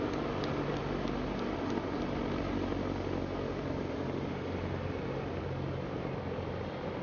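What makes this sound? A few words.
helicopter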